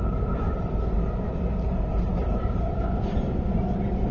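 Interior of an MTR Tuen Ma line IKK-Train running at speed: a steady rumble of wheels on rail, with a steady high whine over it.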